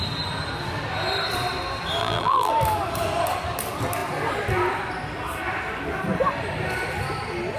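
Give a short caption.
A basketball bouncing on a hardwood gym floor in repeated scattered strikes, with indistinct voices, all echoing in a large gym.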